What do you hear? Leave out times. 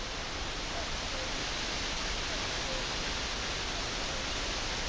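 Steady hiss of outdoor ambience through the camera's microphone.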